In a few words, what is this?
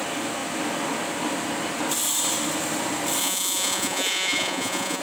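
metal scraping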